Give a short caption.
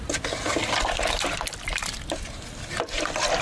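Wooden ladle stirring pig's trotters and duck eggs in broth in a metal pot.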